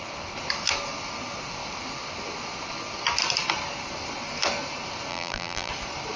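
Sharp clicks of a computer keyboard and mouse over a quiet background: a pair about a second in, a quick run of four or five a little past three seconds, one louder click shortly after, and a few faint ticks near the end.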